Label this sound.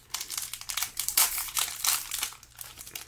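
wrapper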